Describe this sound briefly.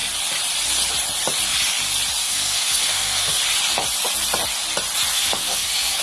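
Pork pieces sizzling in hot oil in a metal wok, stirred with a metal spatula that scrapes and clicks against the pan every so often.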